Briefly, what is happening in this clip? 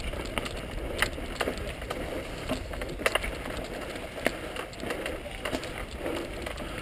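Mountain bike rolling fast down a dirt singletrack: tyres on dirt and loose stones, with irregular sharp clicks and rattles as the bike goes over bumps.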